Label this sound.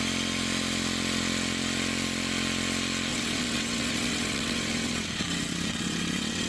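grass cutter engine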